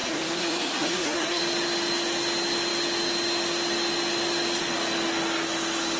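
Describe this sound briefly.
Kärcher Puzzi 100 spray-extraction carpet and upholstery cleaner running steadily under suction, with a constant hum and a fainter high whine, as its upholstery nozzle draws across a wet fabric seat.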